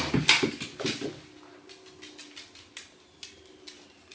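Dachshund barking three or four times in quick succession, then light ticks and taps on the wooden floor.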